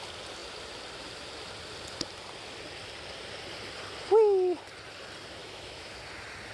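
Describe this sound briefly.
Steady rush of creek water running over a riffle.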